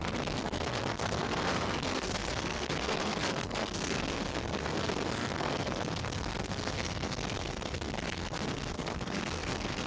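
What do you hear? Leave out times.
Flexwing microlight trike in cruising flight: steady engine and propeller noise mixed with heavy wind rushing over the microphone in the open cockpit.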